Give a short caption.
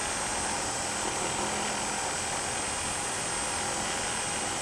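A reciprocating saw (Sawzall) runs steadily with a high, constant motor whine as it cuts off a rotted wooden rafter tail.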